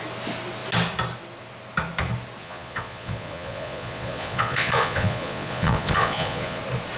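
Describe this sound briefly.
Scattered clicks and taps of hands handling a DC spindle motor and seating it in the plastic spindle holder on a CNC 3018 router's Z-axis carriage.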